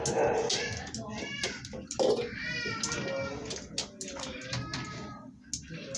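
Several high, wavering animal cries that bend and fall in pitch, with a single sharp knock a little over one and a half seconds in.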